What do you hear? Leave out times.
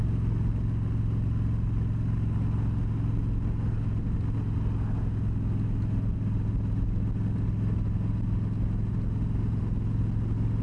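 Yamaha V-Star 1300's V-twin engine running steadily at cruising speed while the motorcycle is ridden along the road.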